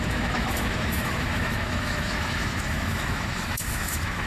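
Steady low rumble of city traffic from the street below. Small scissors snip a tomato stem with a sharp click right at the start, and another sharp click comes about three and a half seconds in.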